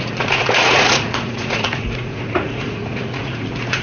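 Crinkling of a plastic Oreo cookie package being handled, loudest in a crackly stretch about a second in, followed by a few faint clicks.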